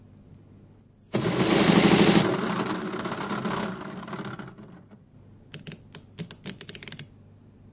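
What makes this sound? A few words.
pneumatic engine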